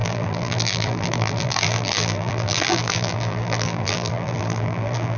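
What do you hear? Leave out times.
Trading card hobby box and its packs being handled and opened by hand.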